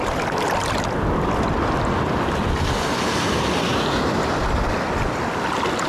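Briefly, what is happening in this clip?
Sea waves washing on the shore, with wind buffeting the microphone in a steady low rumble.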